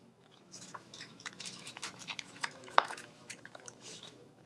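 Sheets of paper rustling and being leafed through, small crisp crackles with one sharper snap about three seconds in.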